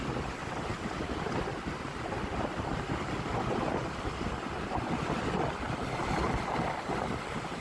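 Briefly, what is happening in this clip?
Wind buffeting the microphone of a riding scooter, a Honda Click 125i, with its engine and the road noise underneath as a steady rush.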